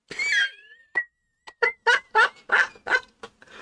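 A short burst of laughter: a brief warbling vocal sound, then a quick run of about six short 'ha-ha' pulses.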